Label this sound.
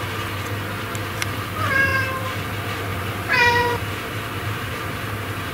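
cat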